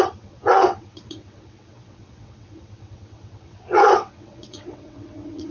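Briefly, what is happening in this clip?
A dog barking indoors: three quick barks.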